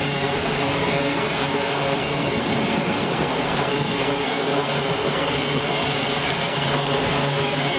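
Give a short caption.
Grumman E-2C Hawkeye's twin Allison T56 turboprop engines running with propellers turning, a steady drone with a high turbine whine.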